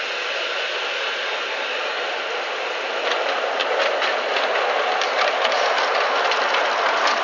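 Ride-on miniature railway locomotive and its train running past, with a steady running noise that grows louder as it comes close; from about three seconds in, the wheels click rapidly over the rail joints.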